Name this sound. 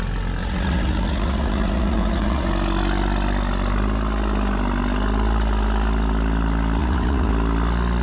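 dump truck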